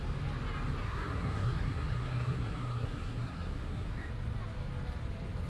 Zhongshan Rd., Houlong Township 苗栗縣 - At the intersection
In front of the convenience store, At the intersection, Traffic sound, Market sound